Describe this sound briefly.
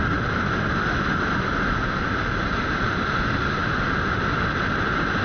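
Steady, even rush of sea surf breaking on rocks, with wind, heard as a constant hiss without single wave crashes standing out.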